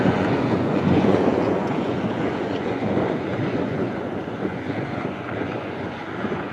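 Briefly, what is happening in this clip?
Gusty wind rushing and buffeting the microphone ahead of a severe thunderstorm.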